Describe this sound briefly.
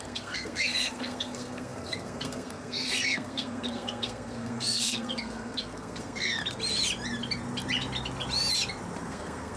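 Small aviary birds chirping: many short, high calls scattered through, some close and some further off.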